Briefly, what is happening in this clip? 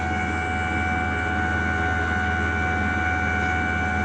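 Koehler automated air release value apparatus running mid-test: a steady hum with several constant tones.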